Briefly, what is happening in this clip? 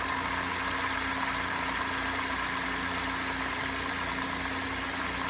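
Light-up fidget spinner whirring on a laboratory magnetic stirrer, which drives it through rare-earth magnets in its arms, over the stirrer's steady hum.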